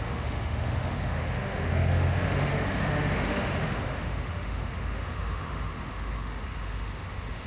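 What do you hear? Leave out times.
Alexander Dennis Enviro400 MMC double-decker bus driving away on a wet road.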